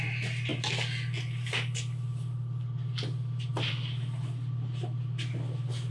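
Steady low hum under scattered light clicks and knocks: handling noise as a pistol is put into a shoulder holster, then a man moving about and walking off.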